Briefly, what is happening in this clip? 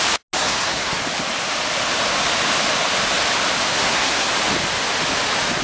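Whitewater cascade of a rainforest creek rushing over boulders: a steady, dense rush of water.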